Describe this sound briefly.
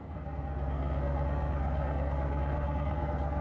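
Dodge Challenger Scat Pack's 392 Hemi V8.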